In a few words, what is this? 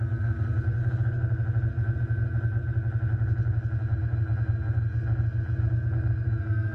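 drone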